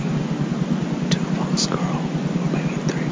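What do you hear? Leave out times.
A man whispering softly, with a few sharp hissing 's' sounds standing out.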